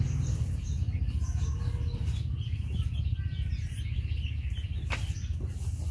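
Birds chirping faintly over a steady low rumble, with one sharp click about four and a half seconds in.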